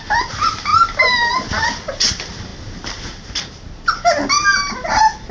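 Three-week-old puppies whimpering and yipping: many short high-pitched whines, some falling in pitch, with a brief lull in the middle before they start again.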